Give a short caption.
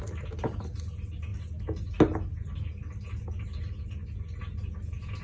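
Scattered light clicks and taps from handling a lithium cell pack and its BMS board and working pliers on it.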